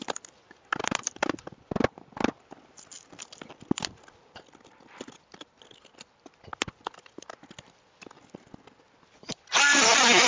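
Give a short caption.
Cordless oscillating multi-cutter buzzing as it cuts through cedar cladding, in two runs.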